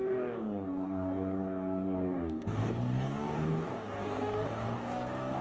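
Vehicles driving past one after another: a pickup truck's engine note falls away as it passes. About two and a half seconds in, a sports coupe's engine takes over, its note rising in steps as it pulls by.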